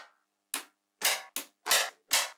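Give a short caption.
Small magnetic balls snapping together in sharp clicks as strips of them are pressed into place, coming in irregular clusters with a few brief rattles of beads shifting and quiet gaps between.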